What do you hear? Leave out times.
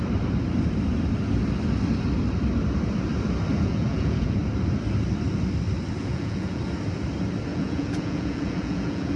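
Automatic tunnel car wash machinery working over the car, heard from inside the cabin: a dense low rumble that builds, holds loud.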